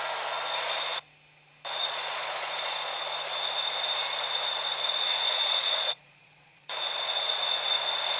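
Freight train cars rolling past as a steady rushing noise of wheels on rail, played back through a camcorder's small speaker with a steady high whine over it. The sound cuts out abruptly twice, for about half a second each time.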